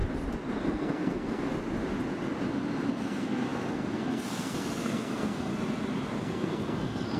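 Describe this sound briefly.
Pullman Standard R46 subway train pulling into an underground station, a steady loud rumble of wheels on rail as it approaches and runs alongside the platform.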